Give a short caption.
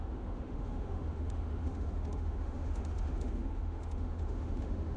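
Van being driven, heard from inside the cabin: a steady low rumble of engine and road noise that holds even throughout.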